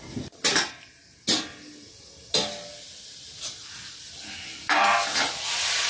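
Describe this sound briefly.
Metal ladle clanking and scraping against a metal wok as mutton curry is stirred.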